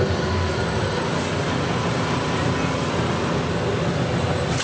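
Steady rumble and hiss of a Radiator Springs Racers ride vehicle rolling along its track, heard from inside the car.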